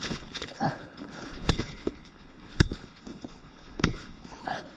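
A hatchery steelhead being bonked: three sharp blows about a second apart as a club strikes the fish's head to kill it. Two of the blows leave a brief ringing tone.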